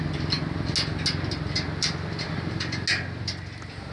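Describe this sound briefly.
Sharp metal clicks and knocks from a trailer's spring-loaded drop-side latch being worked by hand.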